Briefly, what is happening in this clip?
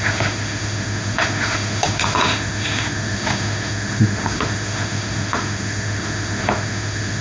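Clear plastic cups clacking together and against a high-chair tray.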